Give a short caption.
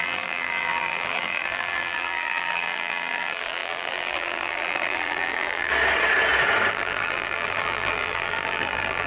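WORX track saw running along its guide rail and cutting through plywood.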